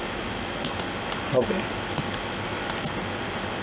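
A few faint, isolated computer mouse and keyboard clicks. About one and a half seconds in there is a brief voice sound that falls in pitch.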